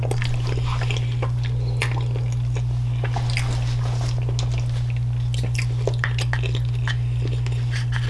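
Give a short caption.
Close-miked eating of a king crab seafood boil.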